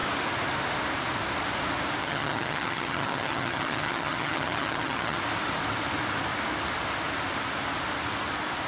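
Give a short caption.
Heavy monsoon rain pouring steadily onto trees and foliage, a dense even hiss.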